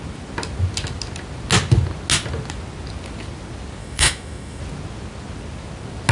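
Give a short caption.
K'Nex plastic rods and connectors being snapped together by hand: about five sharp plastic clicks.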